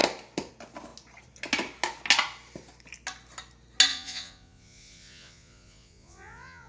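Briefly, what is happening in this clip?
Plastic measuring spoons clicking and knocking against each other and against a stainless steel mixing bowl, some knocks briefly ringing.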